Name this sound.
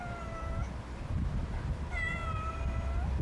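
cat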